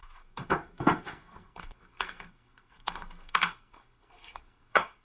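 Irregular sharp clicks and taps of hands handling a cardboard Opulence basketball card box, lifting and working its lid.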